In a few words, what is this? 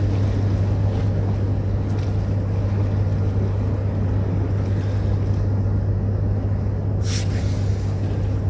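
sea waves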